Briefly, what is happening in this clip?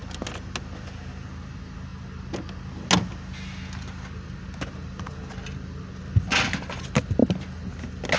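Scattered clicks and knocks of hands and tools working on a car's interior trim.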